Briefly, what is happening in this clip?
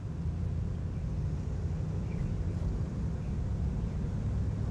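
Steady low rumble of a moving car's engine and road noise, heard from inside the car.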